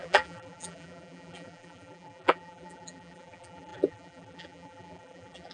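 Sparse small clicks and taps, about seven in all, the loudest near the start and around two and a half and four seconds in: small metal screws and hand tools being set down on a wooden work table.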